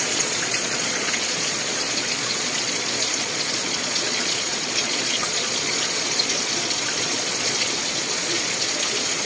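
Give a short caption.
Steady rain falling, an even hiss with scattered faint ticks of drops.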